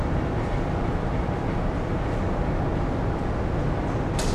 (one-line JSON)
{"title": "Oberkassel, Düsseldorf, Deutschland - Düsseldorf, Opera rehearsal stage, studio 3", "date": "2012-12-15 15:30:00", "description": "Inside the rehearsal building of the Deutsche Oper am Rhein, at studio 3.\nThe sound of the room ventilation plus\nThe sound of the room ventilation with accent sounds from the roof construction as water bladders unregular on the top.\nThis recording is part of the intermedia sound art exhibition project - sonic states\nsoundmap nrw -topographic field recordings, social ambiences and art places", "latitude": "51.24", "longitude": "6.74", "altitude": "40", "timezone": "Europe/Berlin"}